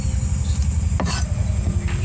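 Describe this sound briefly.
Cleaver chopping lemongrass on a wooden chopping block.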